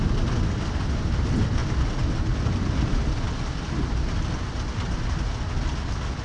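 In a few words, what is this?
thunderstorm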